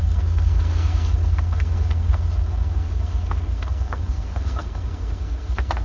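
Rabbits chewing fresh leafy greens: scattered faint crunching clicks over a steady low rumble.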